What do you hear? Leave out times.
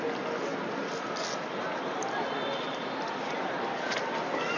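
Indistinct background speech with no clear words, over a steady outdoor hiss, with a few short high chirps and squeaks.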